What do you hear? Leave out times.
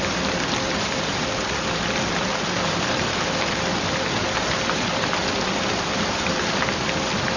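Steady rain falling, with scattered individual drops ticking through it. A single steady tone sits quietly under the rain.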